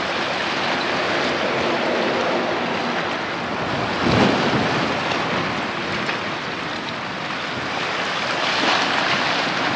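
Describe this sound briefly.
Rushing water and sea wind: the bow wave and wash of an Aso-class coast guard patrol vessel cutting through choppy water.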